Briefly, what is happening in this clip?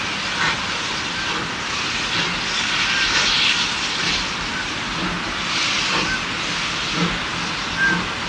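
Baldwin 2-6-2 steam locomotive No. 12 working a train, its exhaust coming as a series of chuffs over a steady hiss of steam.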